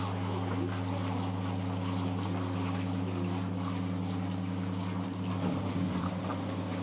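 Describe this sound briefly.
Leafcasting machine running: a steady electric pump hum over rushing water as the pulp-laden water circulates and drains down through the mesh screen.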